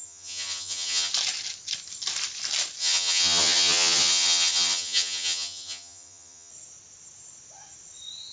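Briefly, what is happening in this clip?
Junglefowl roosters scratching and stepping through dry leaf litter, a steady run of small rustles and crackles.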